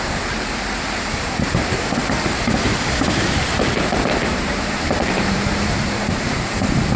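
Distant fireworks bursting: an irregular run of pops and bangs starting about one and a half seconds in, over a steady background hiss.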